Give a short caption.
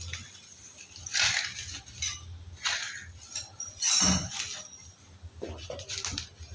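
A household broom sweeping a tiled floor: a few separate swishing strokes.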